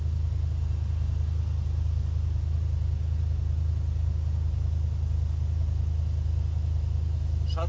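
A car engine idling: a steady low rumble.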